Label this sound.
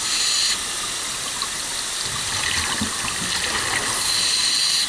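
scuba bubbles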